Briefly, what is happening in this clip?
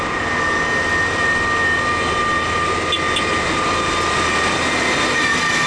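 Diesel farm tractor engines running as a procession of tractors drives along a road.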